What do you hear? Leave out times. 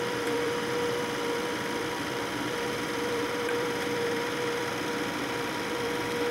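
British Rail Class 92 electric locomotive's electrical equipment humming: a steady whine at one unchanging pitch over a constant hiss.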